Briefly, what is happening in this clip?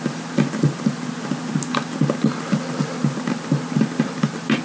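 Fingers pressing and patting soft play dough flat against a wooden tabletop.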